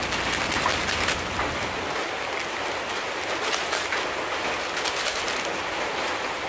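Small plastic seasoning sachet crackling as it is handled and torn open, in a few short bursts of crinkles, over a steady hiss.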